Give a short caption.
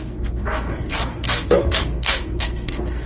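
Spatula scraping riced cauliflower out of a glass bowl: a quick, irregular run of short soft scrapes.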